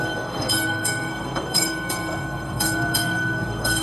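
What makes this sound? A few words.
crossing bell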